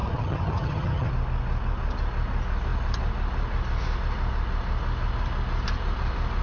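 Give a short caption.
The truck's International DT466 inline-six diesel runs steadily with an even, fast-pulsing low rumble while it powers the digger derrick's hydraulics as the boom swings.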